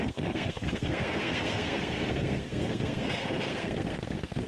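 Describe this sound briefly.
Low-noise ground fountain firework burning.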